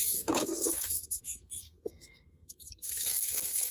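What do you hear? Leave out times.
Irregular rustling and crinkling of protective plastic seat wrap, mixed with clicks and taps from a key fob being handled and hands on the interior trim.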